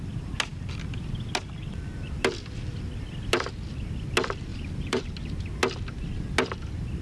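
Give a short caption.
Small, short bolo knife (itak) chopping dry driftwood into firewood.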